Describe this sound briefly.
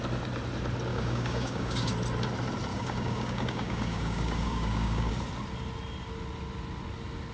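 Diesel engines of earthmoving machinery running low and steady, with a few sharp metallic clicks.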